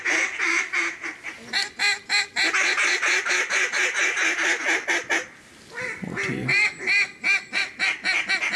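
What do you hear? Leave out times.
Duck quacking and fast chattering in long runs of rapid, evenly repeated notes, broken by a few short pauses.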